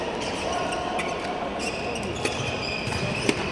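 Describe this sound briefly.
Badminton rally.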